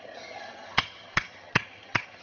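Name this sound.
taps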